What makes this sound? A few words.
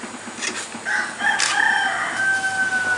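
rooster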